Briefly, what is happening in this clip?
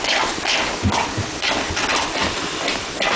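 A cat digging and scratching in a plastic litter tray of wood-shaving litter.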